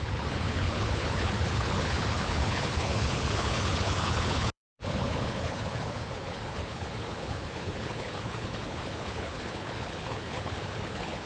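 Small mountain stream tumbling down a rocky waterfall cascade, a steady rush of water. It breaks off for a moment about four seconds in, then carries on.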